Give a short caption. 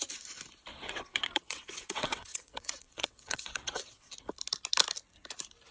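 Wrapper of an old Donruss baseball card pack being torn open and crinkled by hand.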